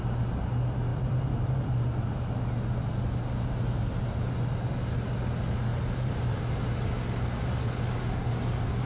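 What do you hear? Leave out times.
Street traffic ambience: a steady low hum.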